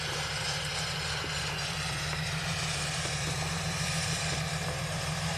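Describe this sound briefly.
Jeep Wrangler TJ engine running at low, steady revs as the Jeep crawls along a steep off-camber slope.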